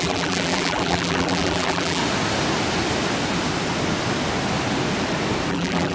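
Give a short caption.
High surf of 8 to 12 foot waves breaking in a steady, loud rush of whitewater.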